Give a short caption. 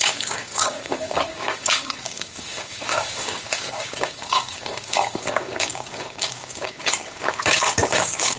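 Close-miked eating by hand: wet squishing of basmati rice and curry mixed with the fingers on a steel plate, with irregular sharp clicks and smacks of chewing.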